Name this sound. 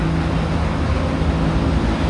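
engine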